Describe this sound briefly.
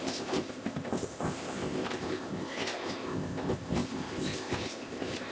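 Steam train of Union Pacific 844, a 4-8-4 locomotive and its cars, rolling directly over the microphone: a loud, steady rumble of wheels and undercarriage with a constant run of clicks and clanks from the wheels on the rails.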